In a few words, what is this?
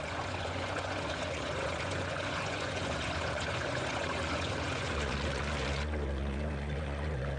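creek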